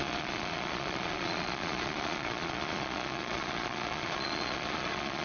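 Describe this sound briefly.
Fire engines running at idle: a steady, unbroken engine drone with a constant hum on top.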